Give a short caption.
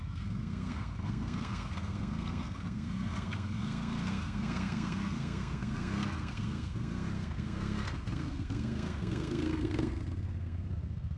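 ATV engine running under way, with clattering over rough ground.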